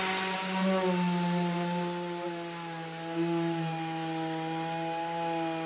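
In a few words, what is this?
orbital sander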